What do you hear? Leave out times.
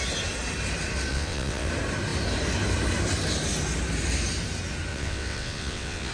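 Double-stack intermodal freight train rolling past on the nearest track.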